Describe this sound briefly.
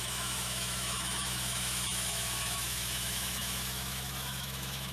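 Antique tractor engine running steadily, driving a Foley Belsaw M14 circular sawmill.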